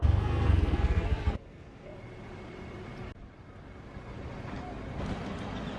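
Short clips of outdoor sound cut together. A loud, low rumble of vehicle and wind noise lasts about a second and a half, then gives way to quieter street ambience with traffic.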